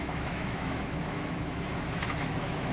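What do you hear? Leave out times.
Steady low hum of a ship under way, with wind and rushing water underneath.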